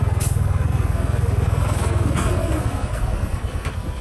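Single-cylinder diesel engine of a công nông farm truck chugging steadily while driving, a rapid low thudding that eases slightly in the second half. A sharp click about half a second in.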